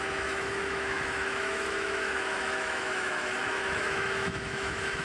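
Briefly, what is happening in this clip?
Boatyard travel lift's engine running with a steady whine as it carries a salmon seiner.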